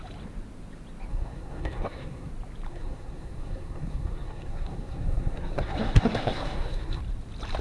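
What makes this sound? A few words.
fish splashing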